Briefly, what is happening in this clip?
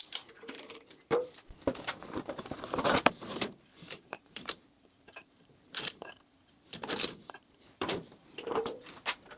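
Metal clinks and clanks of a spanner, wheel flanges and nut being handled while the grinding wheel on a Clarkson Mk1 tool and cutter grinder is changed.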